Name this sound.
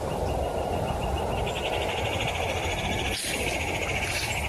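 bird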